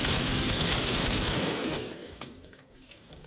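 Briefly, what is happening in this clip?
Trunk-mounted M60 machine gun firing a long, unbroken automatic burst.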